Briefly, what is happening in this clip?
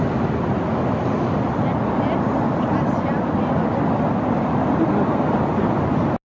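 Busy city street ambience: steady traffic noise mixed with a murmur of people's voices.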